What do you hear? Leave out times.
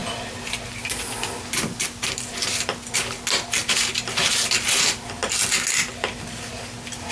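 Clinking, scraping and rattling of lab glassware, a jar and a utensil while a sodium ferrocyanide solution is being mixed.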